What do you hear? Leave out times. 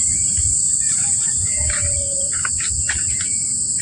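A steady, high-pitched insect chorus drones without a break, with short bird chirps and quick calls scattered over it.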